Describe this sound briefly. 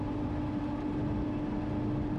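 The Cummins 6CTA8.3 turbo-diesel of an M936A2 military wrecker truck pulling steadily down the road, running through a freshly replaced muffler, heard from inside the cab over road and wind noise.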